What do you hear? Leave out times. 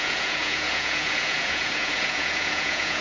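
Band sawmill running steadily with its blade sawing through a teak log, a dense machine noise with a steady high-pitched whine through it.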